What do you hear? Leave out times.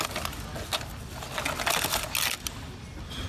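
Fishing tackle rattling and clicking in a metal tackle box as it is rummaged through by hand, small plastic boxes and packets knocking against one another and the box, in quick irregular clicks.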